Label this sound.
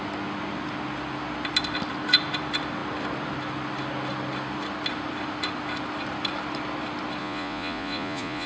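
metal parts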